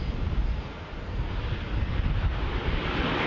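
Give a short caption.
Jet airliner engines at taxi power: a steady deep rumble with a faint whine.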